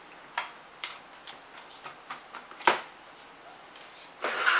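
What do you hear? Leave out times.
Small irregular clicks and ticks of a screwdriver turning tiny screws out of a camera flash's plastic housing, with the screws tapped down on a table.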